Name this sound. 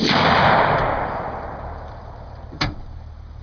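pistol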